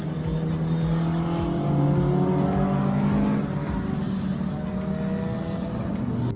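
Classic race cars' engines running hard through a corner, several engine notes overlapping, rising in pitch about one and a half seconds in. The sound breaks off suddenly for a moment just before the end.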